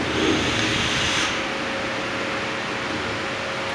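A soft hiss of air drawn through a vape tank's airflow and heated coil during an inhale, lasting about the first second and a half. After it only a faint steady room hum remains.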